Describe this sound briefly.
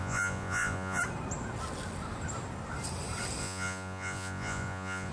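Al Chapman pocket slate turkey call played with a striker, yelping like a hen turkey.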